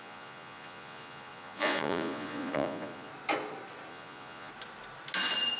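SilverCrest toaster oven being loaded: a few clunks and clinks as a glass dish goes onto the metal rack, then the door shuts with a sharp bang about five seconds in that rings metallically for about a second.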